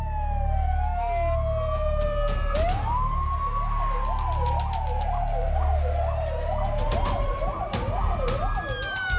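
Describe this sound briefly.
Several emergency-vehicle sirens from police vehicles and ambulances sounding at once.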